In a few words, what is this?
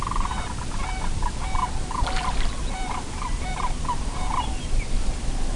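bird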